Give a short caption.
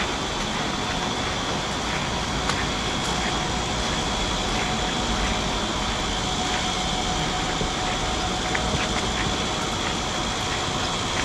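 City street ambience.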